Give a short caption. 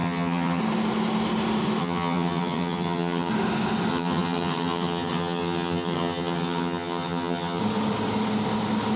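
New Holland TC56 combine harvester running steadily while harvesting rice: a loud, even drone of engine and threshing machinery with a strong low hum.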